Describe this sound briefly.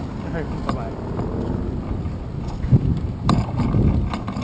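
Wind rush and road noise picked up by a bike-mounted GoPro Hero 2 while riding.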